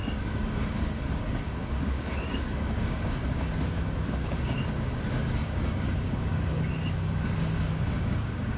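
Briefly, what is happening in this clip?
A long string of freight tank cars rolling past on jointed track: a steady low rumble of wheels on rail.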